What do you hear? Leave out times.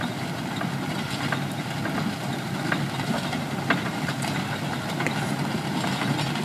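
A steam traction engine working slowly as it pushes a road roller.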